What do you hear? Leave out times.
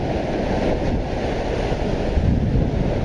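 Surf breaking and washing up onto a sandy beach, a steady rush of water, with wind buffeting the microphone.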